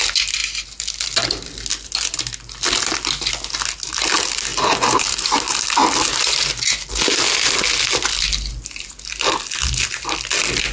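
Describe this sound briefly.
Black plastic wrap and packing tape crinkling and tearing as they are pulled off a parcel and slit with a utility knife, in irregular bursts with short pauses.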